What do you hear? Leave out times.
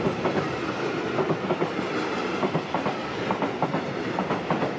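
Freight train of flat wagons and tank wagons rolling past, its wheels clattering steadily over the rail joints.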